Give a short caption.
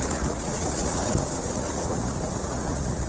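Miniature railway train running along the track: a steady rumbling clatter of wheels on rails.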